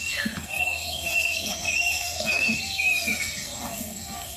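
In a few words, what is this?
chirping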